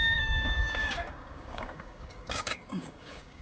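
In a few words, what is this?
animal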